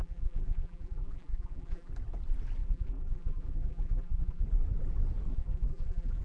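Wind buffeting the microphone in a low, uneven rumble, with choppy water slapping against a bass boat's hull.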